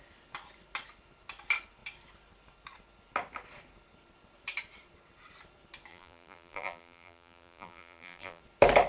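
A utensil scraping and tapping against a small dish and a glass mixing bowl with a wire whisk in it, as seasoning is knocked into the batter: scattered light clinks and taps, with one louder knock near the end.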